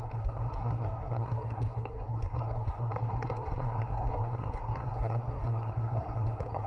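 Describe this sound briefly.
Steady wind rumble and road vibration of a bicycle riding on a concrete path, picked up by a handlebar-mounted GoPro Hero 4 in its housing: a loud, muffled, continuous low rush with tyre hum.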